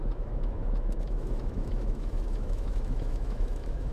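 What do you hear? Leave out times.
Steady road noise inside a moving car's cabin at motorway speed: tyres on a wet road surface over a low rumble.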